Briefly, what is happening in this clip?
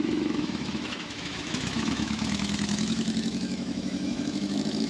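A vehicle engine running steadily close by.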